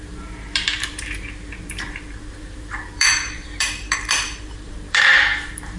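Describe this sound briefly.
Scattered knocks and clinks of an egg being cracked on a glass mixing bowl, eggshells set down on a stone countertop, and small glass cups being handled.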